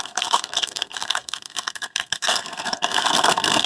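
A foil hockey-card pack wrapper crinkling as it is torn open, a continuous run of small crackles and rustles.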